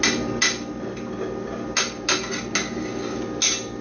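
A stirring spatula knocking and scraping against a stainless steel mixing bowl, scraping out the last of a thick gravy mixture. About six sharp clacks, unevenly spaced.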